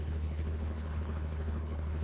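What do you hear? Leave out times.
Fishing boat's engine running steadily under way, a deep, even drone that doesn't change speed.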